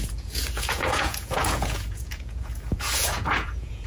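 Pages of a large hardcover picture book being opened and turned: several short paper swishes and rustles.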